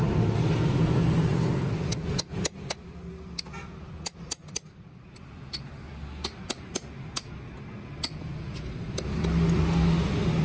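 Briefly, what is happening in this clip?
A motor engine running, its pitch shifting now and then.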